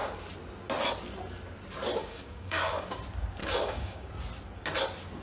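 Metal spatula scraping and stirring a thick, thickened coconut-and-mawa kopra pak mixture around a metal kadai, about one scraping stroke a second.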